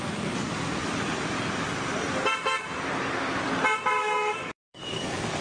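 Steady roadside traffic noise with vehicle horns honking twice: a short toot about two seconds in, then a longer honk about three and a half seconds in.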